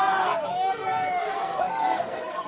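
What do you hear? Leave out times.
Many overlapping voices on and beside a lacrosse field: players and the bench calling out and shouting during play, with crowd chatter behind.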